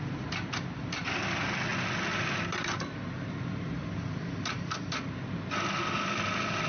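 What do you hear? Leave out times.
GDB-430D computerised bar-tacking sewing machine running repeated tack cycles.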